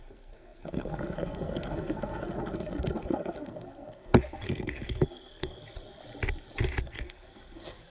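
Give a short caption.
Scuba diver breathing through a regulator underwater.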